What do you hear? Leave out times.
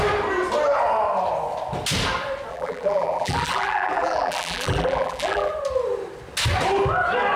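Kendo sparring: several fencers' drawn-out kiai shouts overlapping, with repeated sharp cracks of bamboo shinai striking armour and thuds of stamping feet on the wooden dojo floor.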